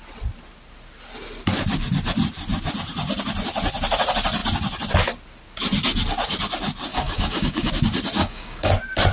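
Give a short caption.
Graphite pencil scratching on sketchbook paper while shading hair: many quick short strokes.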